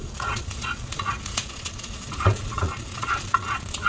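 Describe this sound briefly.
Ginkgo nuts frying in a small nonstick pan, stirred with wooden chopsticks, so the nuts and sticks click and tap irregularly against the pan over a faint frying sizzle.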